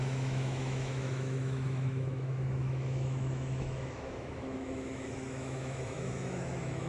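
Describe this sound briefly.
City street traffic.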